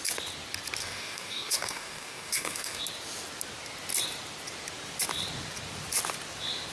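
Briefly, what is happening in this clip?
A fire steel struck against its striker over kindling to light a campfire.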